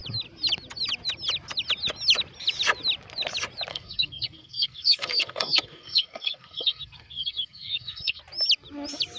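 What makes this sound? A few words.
chicks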